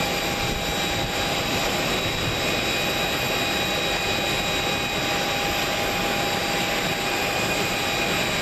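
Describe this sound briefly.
Steady whine and rush of aircraft jet turbines: an even, unbroken noise with several high, constant whistling tones over it.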